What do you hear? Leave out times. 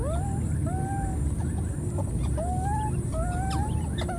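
Baby macaque crying.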